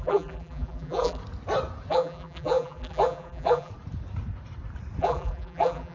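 A dog barking in a regular series, about two barks a second, each bark dropping in pitch. There is a pause of about a second and a half past the middle.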